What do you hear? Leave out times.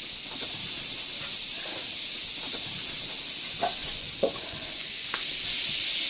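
Insects in the forest droning.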